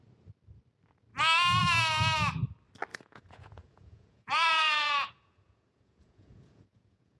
Sound effects > Animals
Young goat bleating. Field recording, with Samsung phone.
bleating, farm